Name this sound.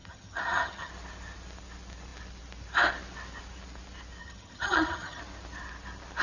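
breathing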